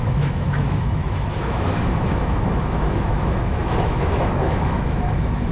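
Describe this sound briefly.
Express passenger train running at speed, heard from inside the coach: a steady rumble of wheels on the track.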